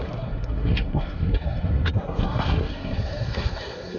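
Hooked sheepshead splashing at the water's surface as it is reeled up beside a kayak, with wind buffeting the microphone and a few sharp clicks.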